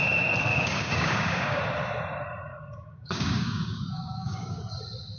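A referee's whistle blows for about a second, then a little over three seconds in a volleyball is struck hard for the serve, a sharp hit that echoes around the sports hall.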